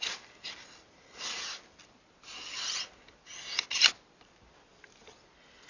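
Crossbow bolt being slid into the launcher's barrel: two quiet rasping rubs as the shaft scrapes along the tube, with a few light clicks and a sharper click or two near the end as it seats.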